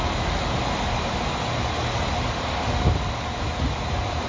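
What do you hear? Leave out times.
Irish Rail 22000 Class InterCity Railcar, a diesel multiple unit, running in along the platform and slowing to a stop.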